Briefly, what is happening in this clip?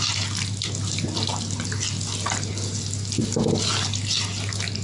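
A hand mixing a crumbly gram-flour and spice mixture in a metal bowl: soft rustling and squishing, with scattered light clicks of fingers and flour against the bowl.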